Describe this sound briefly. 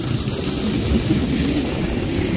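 Loaded tank cars and covered hoppers of a freight train rolling past.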